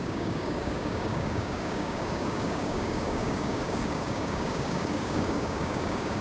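Steady rushing noise of river water flowing out below a dam spillway, with no distinct events.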